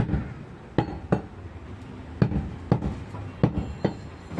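Heavy butcher's chopper chopping goat meat on a round wooden log block: about eight sharp chops at uneven intervals.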